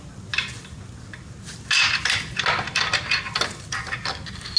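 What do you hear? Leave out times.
Metal clinks and rattles of a steel main bearing cap being worked loose and lifted off the crankshaft of a 5.7L HEMI engine block, in two bursts.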